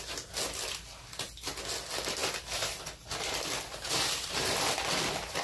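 Plastic packaging crinkling as it is handled, in irregular short rustles.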